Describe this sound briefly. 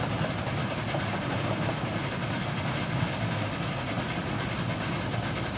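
Marion Osgood steam shovel working through a dig cycle: its steam engines hiss and run steadily as the dipper is lowered into the dirt and hoisted again.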